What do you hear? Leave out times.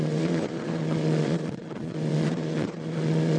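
21-foot pilothouse boat's engine running steadily at cruising speed, heard from inside the cabin: a steady, even hum over the rush of the hull through the water.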